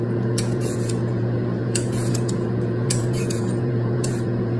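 Vegetable peeler scraping strips off a carrot in a series of short, quick strokes, about eight of them at an uneven pace. A steady low hum sits underneath.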